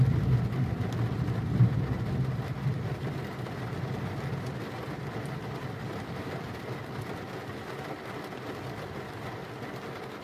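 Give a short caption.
Steady rain with rolling thunder.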